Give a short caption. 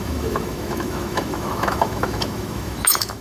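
A screwdriver backing out small screws from a motorcycle's plastic radiator cover: faint scraping and light ticking clicks.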